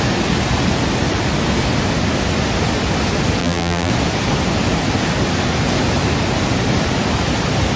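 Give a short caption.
Flash-flood water rushing steadily, a continuous hiss of moving water.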